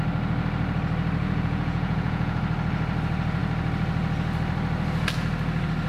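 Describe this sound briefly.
RK 37 compact tractor's diesel engine running steadily.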